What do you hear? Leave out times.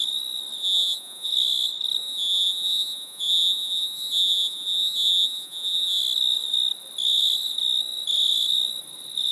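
Night insects chirping.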